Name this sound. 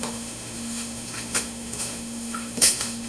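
pan stirring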